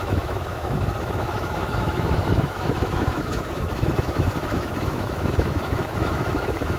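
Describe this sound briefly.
Engine of a moving road vehicle running steadily, heard from on board, with wind and road noise.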